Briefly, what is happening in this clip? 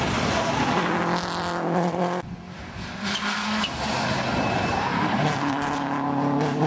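Subaru Impreza WRC rally car's turbocharged flat-four engine at full throttle, revving up and changing gear several times as it accelerates away at speed.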